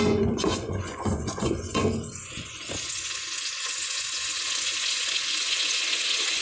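A wooden spoon stirring and knocking against a metal pot of vegetables frying in pork lard. About two seconds in, a steady sizzle of hot fat takes over, and it cuts off suddenly shortly before the end.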